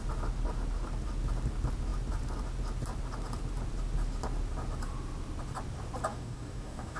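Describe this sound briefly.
Felt-tip pen writing on a sheet of paper: faint scratching strokes with a few light ticks.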